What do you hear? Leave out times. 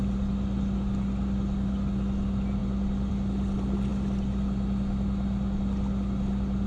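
Engine idling steadily, a constant low hum.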